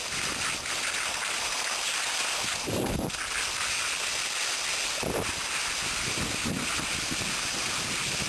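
Wind buffeting the microphone during a fast downhill ski run, with the steady hiss of skis sliding over groomed snow. The low rumble surges in short gusts several times.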